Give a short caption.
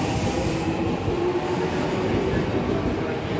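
An 8000-series electric train departing a station. Its motors whine upward in pitch as it accelerates, over building wheel-and-rail noise and the clatter of the cars running past.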